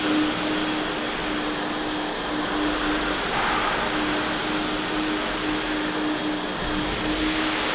Heavy sound of the cleanning a hallway at Convento de Cristo in Tomar, also voices and resonation of the space. Recorded with a pair of Primo 172 capsules in AB stereo configuration onto a SD mixpre6.